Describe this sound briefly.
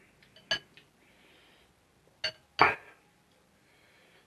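Metal chopsticks clinking against a ceramic noodle bowl several times, sharp single clinks spread out, with a couple of short slurps of noodles.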